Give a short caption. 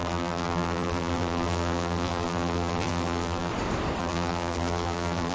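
Steady, faint rain falling, an even hiss of rain with scattered small drop ticks.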